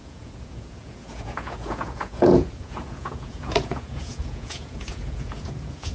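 Plastic bottles being handled: light clicks and taps, one louder knock about two seconds in, then small clicks as a plastic screw cap is twisted onto a plastic jug.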